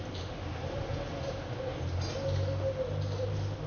Carrer de Joan Blanques, Barcelona, España - Rain23032020BCNLockdown
Rain field recording made from a window during the COVID-19 lockdown.
Barcelona, Catalunya, España, 23 March 2020